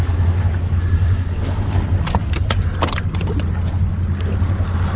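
Wind on the microphone, a steady low rumble, with a few light clicks and taps about two to three seconds in as the landing net and the trevally in it are handled on the rock.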